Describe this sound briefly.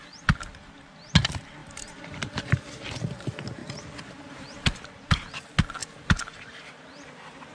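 A metal tool knocking and scraping against rock and loose stones.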